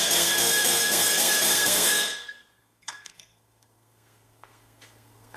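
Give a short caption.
Pneumatic rivet gun rapidly hammering a solid steel round-head rivet against an anvil to form its head.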